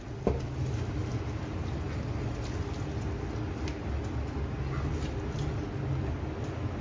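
Beef and onion masala sizzling in a hot metal pot: a steady sizzle that sets in after a sharp clunk about half a second in, with faint ticks through it.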